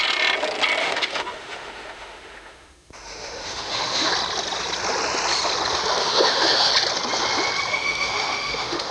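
Water rushing and splashing along the hull of a moving boat, fading out about two and a half seconds in. A steady hiss then starts abruptly and carries on.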